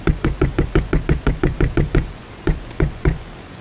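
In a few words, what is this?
knocking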